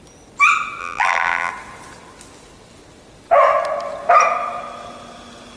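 Hunting laika barking, four loud barks in two pairs, each trailing off in an echo: a laika baying at a squirrel it has found up a tree.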